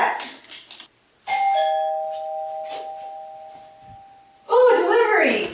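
Doorbell chime ringing ding-dong: a higher note struck, then a lower one a moment later, both ringing on and fading away over about three seconds.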